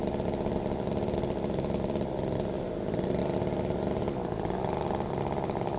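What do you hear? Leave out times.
Two-stroke gas chainsaw engine idling steadily, the saw held off the wood and not cutting.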